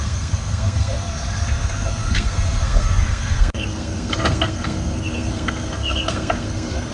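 Outdoor farm ambience: faint, short bird chirps repeat over a steady low rumble, with a few light clicks. The sound changes abruptly about three and a half seconds in.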